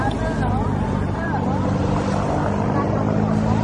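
Steady low hum of motor vehicle engines running, with voices in the background.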